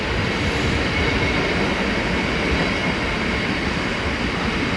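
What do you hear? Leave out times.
Freight train passing at close range: a continuous heavy rumble of wagons over the rails, with a faint high, steady wheel squeal.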